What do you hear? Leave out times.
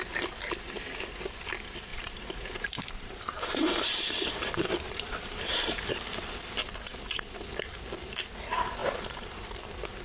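Close-miked eating: a person chewing and biting crispy fried chicken.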